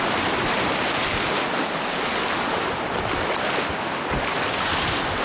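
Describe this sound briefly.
Whitewater rushing and breaking around a canoe in choppy river waves, with wind buffeting the microphone. A few short low thumps rise above the steady noise.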